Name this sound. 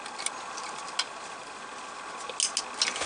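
screwdriver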